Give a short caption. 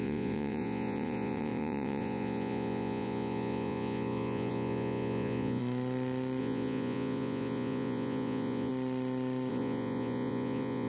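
Portable fire pump's engine running hard at high revs, pumping water into the attack hoses.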